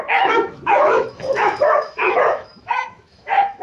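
Dog barking repeatedly in short, sharp barks, about two or three a second, with a brief lull about three seconds in.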